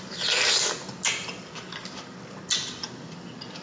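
Close-miked eating mouth sounds: a wet sucking of butter sauce off the fingers in the first second, then two sharp lip smacks, one about a second in and one near three seconds.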